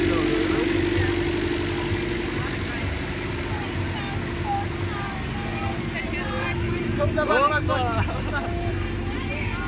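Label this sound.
tractor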